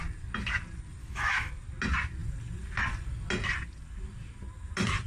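Kitchen tongs stirring and tossing tagliolini in a nonstick frying pan, with repeated short scrapes and clicks against the pan, the sharpest about four and a half seconds in. Wet pasta sizzles faintly in the hot pan after pasta cooking water has been added.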